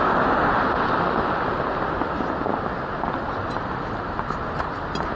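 Wood fire in a brick fire pit crackling: scattered sharp pops, more of them in the second half, over a steady hiss that slowly fades.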